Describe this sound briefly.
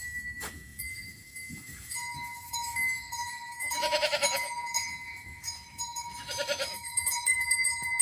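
Goats bleating.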